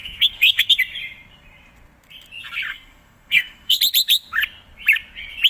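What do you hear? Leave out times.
A red-whiskered bulbul singing.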